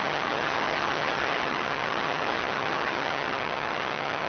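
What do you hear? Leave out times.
Radio emission from an M8.4 solar flare, picked up by a radio telescope receiver and played as audio.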